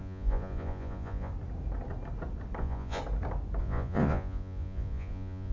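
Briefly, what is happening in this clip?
Scattered light clicks and taps of hands and tools handling parts during repair work.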